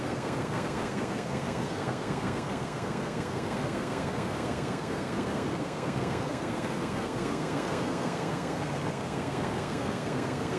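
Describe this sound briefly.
Steady rush of wind buffeting the microphone, mixed with the rolling noise of a Buggy Rollin wheeled suit's inline-skate wheels on asphalt during a fast downhill run.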